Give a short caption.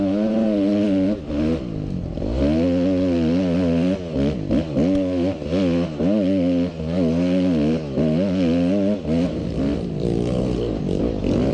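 A Honda CRF250's single-cylinder four-stroke engine revving up and down continuously as the bike is ridden hard over rough ground.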